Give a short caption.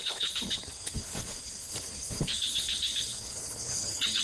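A chorus of small calling animals.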